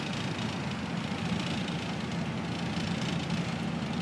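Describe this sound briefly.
Routemaster double-decker bus under way at a steady speed, heard from the upper deck: its diesel engine drones evenly beneath the body noise and the rush of road and wind.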